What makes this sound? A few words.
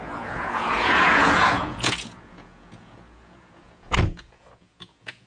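car door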